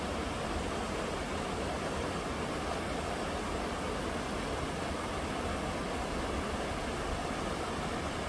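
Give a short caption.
Rushing water of a river cascading over rocks in a steady, even rush.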